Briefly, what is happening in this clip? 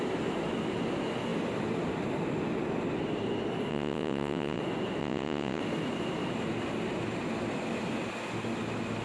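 Loud, steady subway train noise in an underground station, with a faint high whine that comes and goes.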